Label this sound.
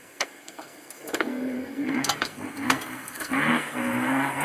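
water filling cup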